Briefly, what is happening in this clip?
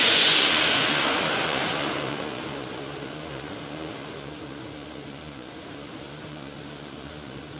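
ABC three-layer co-extrusion blown film line running: a steady machine drone with a low hum and a strong air hiss.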